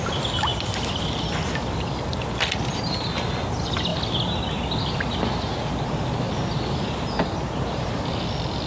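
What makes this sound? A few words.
fishing pole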